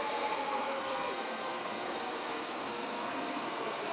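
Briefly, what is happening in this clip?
ScotRail electric multiple unit running along the platform line.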